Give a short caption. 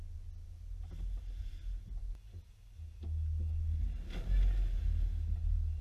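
Low, steady rumble of a lifted Subaru Impreza wagon creeping along a dirt track, picked up by a camera mounted on the outside of the car.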